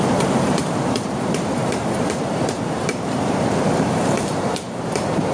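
A tarp stake being tapped into the ground: a run of light, sharp knocks, about two to three a second, with a short pause past the middle.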